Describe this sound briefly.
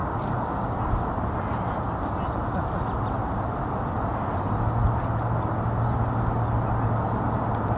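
Steady outdoor background noise, a constant hiss with a low hum under it, and a few faint, high, brief chirps now and then.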